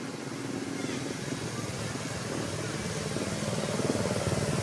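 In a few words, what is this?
engine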